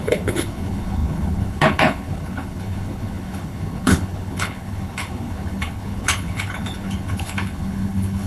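Scattered light clinks and knocks of kitchen utensils and containers being handled, about a dozen, the sharpest about four seconds in, over a low steady hum.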